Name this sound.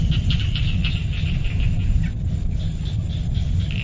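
insect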